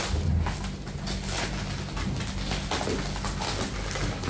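Toy packaging being opened by hand: irregular rustling and scraping.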